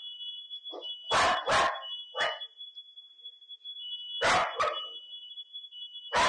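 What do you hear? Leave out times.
Dog barking in loud, irregular bursts, some doubled or tripled in quick succession.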